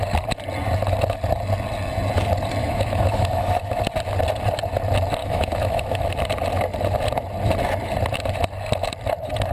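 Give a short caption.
Mountain bike descending a dirt trail, heard from a handlebar-mounted camera: a steady loud rush of wind and tyre rumble, with constant small clicks and rattles from the bike over bumps.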